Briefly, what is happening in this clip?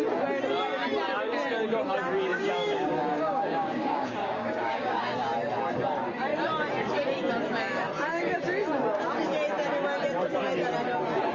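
Crowd chatter: many people talking at once, a steady mix of overlapping voices with no one voice standing out.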